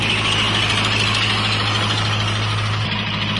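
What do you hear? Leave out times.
Case bulldozer's diesel engine running, first at a steady lower speed.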